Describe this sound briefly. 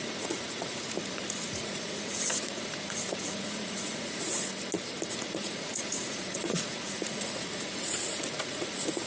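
Macramé cord being handled, threaded through loops and pulled tight into knots: soft irregular rustling and scraping with many small sharp ticks and taps, over a faint steady hum.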